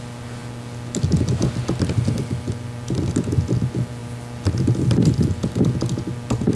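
Typing on a laptop keyboard: quick runs of key clicks starting about half a second in, broken by short pauses, over a faint steady electrical hum.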